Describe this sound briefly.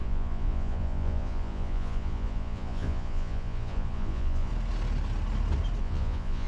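Off-road jeep's engine running as it drives over a rough track.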